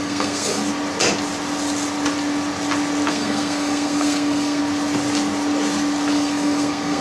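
Hands stretching and pressing flatbread dough on a countertop board, with faint handling ticks and a sharp knock about a second in, over a steady low hum.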